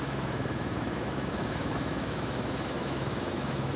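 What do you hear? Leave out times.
Helicopter engine and rotor running, heard from inside the cabin.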